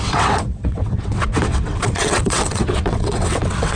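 Paper and foam packing rustling and scraping as they are lifted out of a foam-lined equipment case, in two short spells, the louder one about two seconds in.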